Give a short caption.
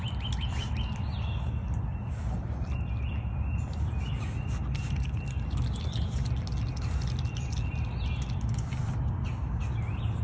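Asian small-clawed otter chewing chicken breast with a steady stream of wet smacking clicks, broken several times by short runs of rapid high chirps, over a steady low rumble.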